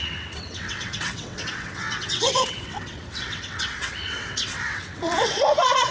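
Crows cawing over a steady background of bird chirping, with a short call about two and a half seconds in and a loud run of caws near the end.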